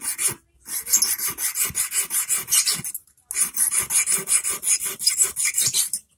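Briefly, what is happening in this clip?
Small hand file rasping back and forth across the tip of a 2.5 mm stainless steel wire, shaping the point of an eel hook. It goes in runs of quick strokes, stopping and restarting several times.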